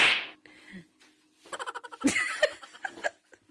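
A short loud rush of noise at the start, then someone giggling in short breathy bursts about one and a half seconds in.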